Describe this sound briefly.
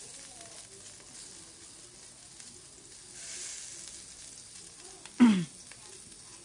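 Meat sizzling on a small round tabletop grill.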